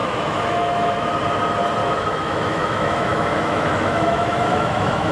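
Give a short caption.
DART electric multiple unit pulling out of the platform: steady running noise from the wheels and motors, with a thin electric whine from the traction motors that slowly rises in pitch as the train gathers speed, getting gradually louder.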